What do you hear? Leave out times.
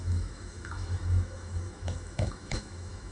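A silicone spatula stirring chocolate syrup in a nonstick pan: faint stirring sounds with a few light clicks of the spatula against the pan.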